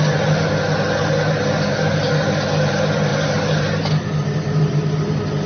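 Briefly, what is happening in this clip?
Sizzling of beaten egg frying in hot oil in a carbon-steel wok and being stirred with a metal ladle, over the steady low hum of a commercial wok stove.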